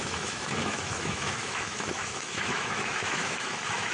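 Loose rocks and gravel sliding and clattering down a steep scree slope: a steady rattling hiss dotted with many small knocks.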